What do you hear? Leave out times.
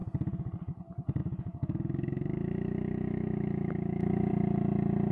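Motorcycle engine carrying a rack loaded with oil palm fruit bunches, chugging in separate pulses at low revs.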